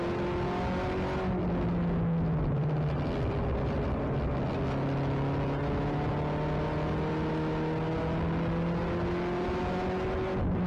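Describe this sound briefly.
1992 Toyota Celica GT race car's engine under hard throttle, heard loud from inside the stripped, caged cabin.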